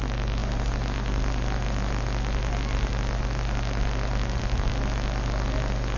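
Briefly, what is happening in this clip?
Steady low electrical hum with an even hiss of noise over it, with no distinct events.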